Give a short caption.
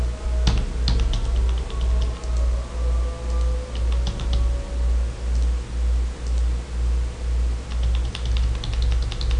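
Computer keyboard and mouse.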